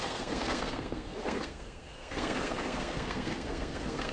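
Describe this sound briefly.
Mountain bike rolling fast down a dirt jump trail.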